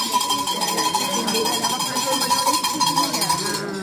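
Brass hand bell rung rapidly and without pause: a dense metallic jangle over a steady ringing tone, with a short break near the end.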